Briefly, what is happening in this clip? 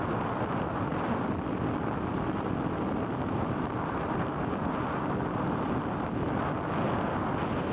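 Small two-stroke engine of an X18 super pocket bike running at road speed, half buried under heavy wind noise on a helmet-mounted microphone.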